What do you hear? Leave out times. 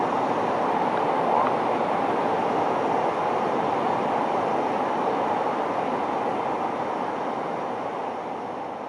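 Steady rushing noise on the flight deck of a Boeing 747-400 freighter in flight, mostly air rushing past the cockpit.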